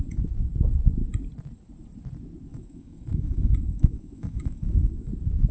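A low, uneven rumble with no speech, dipping quieter for about a second near the middle.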